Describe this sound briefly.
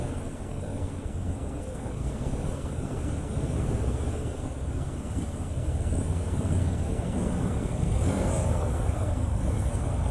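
VMS motorcycle engine running at low town speed amid street traffic, a steady low rumble.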